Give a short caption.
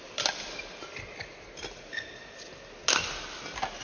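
Badminton rackets striking a shuttlecock with sharp cracks.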